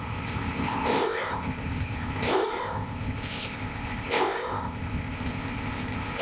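A truck's diesel engine running, with a rising whine and a rush of hiss that repeat every couple of seconds.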